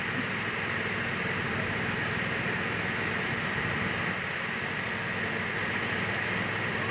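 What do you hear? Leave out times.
Steady aircraft noise.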